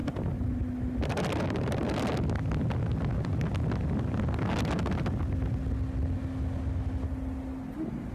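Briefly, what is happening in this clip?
Lamborghini Aventador SV's V12 engine cruising at speed with a steady drone.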